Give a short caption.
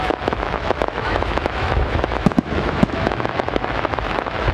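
Fireworks display.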